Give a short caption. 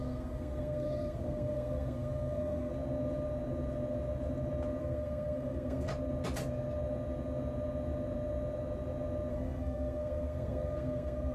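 Steady running noise in the cab of an electric locomotive running light along the track.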